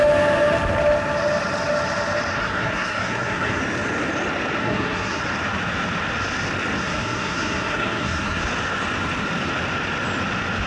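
Skis running steadily over a groomed piste with wind rushing past the microphone: an even hiss and rumble with a faint steady hum, unchanging throughout.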